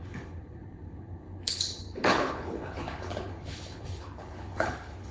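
A dog rummaging with its nose in a cardboard box, rustling and crumpling the packing paper inside as it forages for the food hidden in it. Quiet at first, then a sudden burst of crinkling about one and a half seconds in, with scattered rustles after and another about four and a half seconds in.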